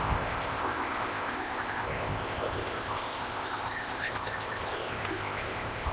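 Shallow rocky stream flowing: a steady rush and trickle of water over stones.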